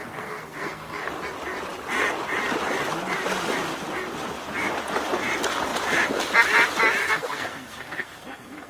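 Waterfowl calling: a steady series of short quacking and honking notes, with a quick, louder run of calls about six and a half seconds in.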